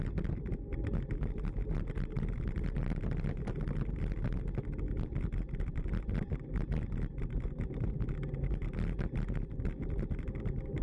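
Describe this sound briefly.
Busy street traffic: cars passing in a steady low rumble, with many small knocks and ticks throughout.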